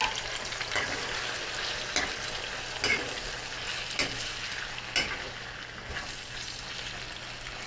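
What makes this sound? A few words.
frying vegetables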